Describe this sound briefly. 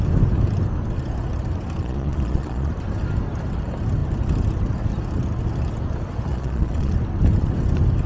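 Steady low rumbling outdoor noise heard while cycling, swelling and easing, with no single clear event standing out.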